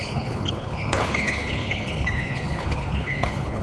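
Badminton rally: a few sharp racket hits on the shuttlecock, mixed with short high squeaks of court shoes skidding on the mat floor.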